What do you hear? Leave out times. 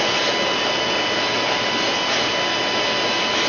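Steady electrical hum with a faint high whine.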